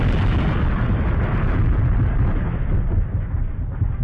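Fireworks crackling and popping without a break, loud and dense, with a heavy low rumble.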